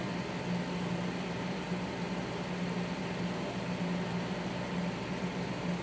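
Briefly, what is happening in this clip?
Steady low hum under an even hiss of background room noise, unchanging throughout.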